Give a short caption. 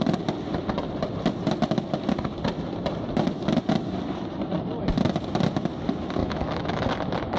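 Aerial fireworks display.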